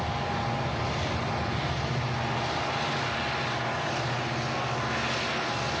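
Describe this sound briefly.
Several Southern Pacific diesel locomotives passing close, their engines running with a steady deep drone and a thin high whine over it. Under it is the rolling of the tank-car train on the rails.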